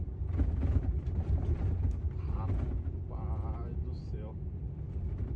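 Inside a moving truck cab: steady low engine and road rumble with rattling and jolting as the truck runs over a rough, patched road, heaviest about half a second in. A short wavering tone sounds near the middle.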